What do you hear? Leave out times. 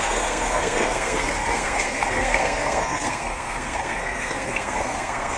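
Steady rush and splash of water pouring from small spouts into a pond.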